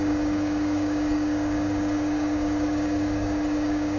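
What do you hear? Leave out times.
Hot air rework station blowing steadily at a low airflow setting, a constant hum with one steady tone, while reflowing a phone's CPU chip.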